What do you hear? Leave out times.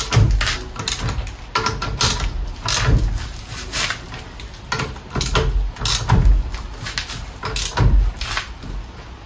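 Irregular metallic clinks and knocks of a wheel wrench and trolley jack as a car's rear wheel is bolted back on and its nuts are worked tight.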